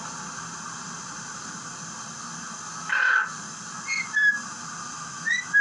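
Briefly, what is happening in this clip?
Eclectus parrot giving a string of short whistles, several gliding upward in pitch.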